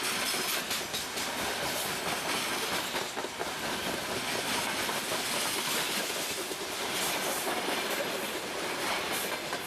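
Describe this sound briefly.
Freight train of hopper wagons rolling past close by: a steady rumble of wheels on rail with clusters of clickety-clack as the wagons' wheelsets cross the rail joints.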